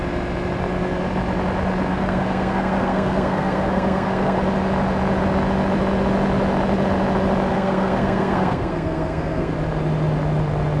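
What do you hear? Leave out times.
BMW K1300S inline-four engine running at a steady cruise, its pitch climbing slowly as the bike gathers speed.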